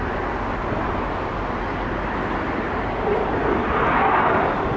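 Distant jet aircraft engine noise: a steady rushing roar that swells to its loudest about four seconds in as the display aircraft passes.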